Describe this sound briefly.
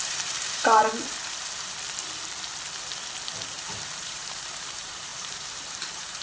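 Chopped onions and ground spices frying in oil in a non-stick kadai, with a steady sizzle. A metal spatula stirs and scrapes against the pan.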